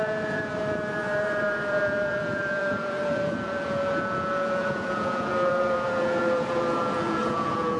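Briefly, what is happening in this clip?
A steady rushing noise from the fire scene.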